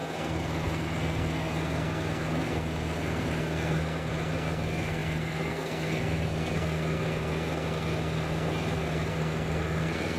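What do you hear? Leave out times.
IMT 558 tractor's diesel engine running steadily at full throttle as it drives along the road towing a trailer.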